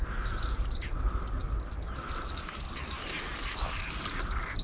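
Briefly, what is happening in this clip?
Insects chirring in a steady, unbroken high trill, with a weaker pulsing chirp lower down and a few dull low bumps.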